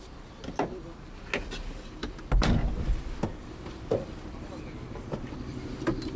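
A series of sharp knocks and clicks, the loudest a heavy thump about two and a half seconds in, then a steady low engine hum sets in about four and a half seconds in.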